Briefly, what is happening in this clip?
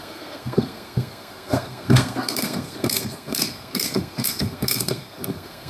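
Hand socket ratchet clicking in short strokes as it backs out a tight bolt holding the two halves of a four-piston brake caliper together.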